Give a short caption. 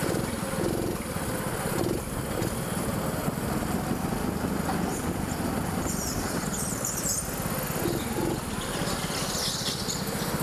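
A junior go-kart's small engine running close to the microphone, pulsing as it accelerates and backs off through the corners of a lap.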